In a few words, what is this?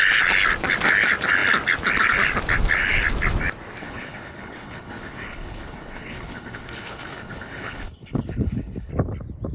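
duck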